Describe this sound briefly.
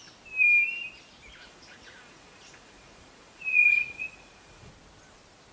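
White-bellied nothura (codorna-do-nordeste) calling.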